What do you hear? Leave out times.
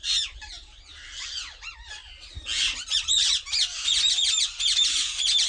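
A flock of Indian ringneck parakeets calling almost without pause, many high-pitched calls overlapping, with a couple of brief lulls in the later part.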